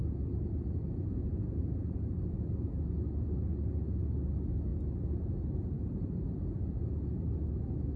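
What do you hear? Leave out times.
Jet airliner's engines and rushing air heard inside the cabin during the takeoff climb: a steady, loud low rumble.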